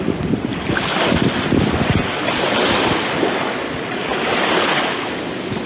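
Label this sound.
ocean waves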